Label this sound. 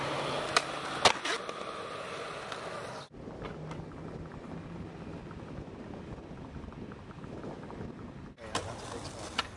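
skateboard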